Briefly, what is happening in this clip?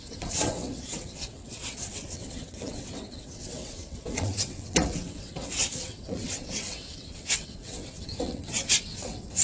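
A person shadow boxing: sharp hissing exhalations with the punches and footwork scuffing on the deck, coming irregularly.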